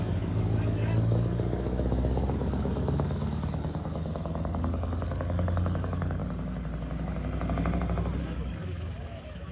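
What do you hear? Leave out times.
Heavy trucks driving past with their diesel engines running and air horns sounding, with voices of onlookers mixed in. Later, a short tune of stepped pitched notes is heard.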